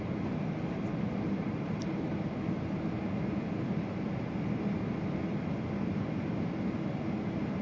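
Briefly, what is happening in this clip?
Steady cabin noise inside a jet airliner in flight: an even low drone of engines and rushing air, with a few faint ticks.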